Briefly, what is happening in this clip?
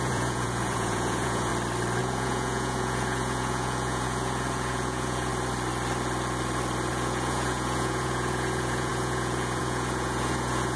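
Kubota L225 tractor's three-cylinder diesel engine running steadily at idle.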